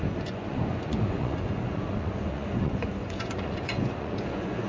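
Sharp metallic clicks and taps of a wrench working on the EGR valve mounting bolts, which stay tight and do not loosen, over a steady low hum.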